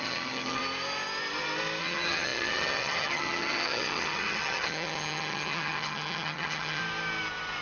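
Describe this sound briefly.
Porsche 991 GT3 Cup race car's flat-six engine, heard from the cockpit, pulling hard and easing off through a lap: its pitch climbs under throttle and falls back when braking and changing gear, over and over.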